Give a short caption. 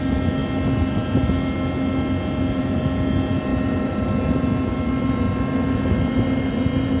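Cargo crane machinery running steadily while its grab bucket is hoisted over grain in a ship's hold. It makes a constant drone with a hum on several steady pitches.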